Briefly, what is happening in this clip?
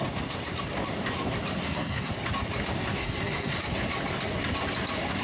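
Vale of Rheidol narrow-gauge steam locomotive no. 8 'Llywelyn', a 2-6-2 tank engine, running slowly in with its coaches: a quick, rhythmic clanking and knocking of its motion with a hiss of steam, getting louder as it comes close.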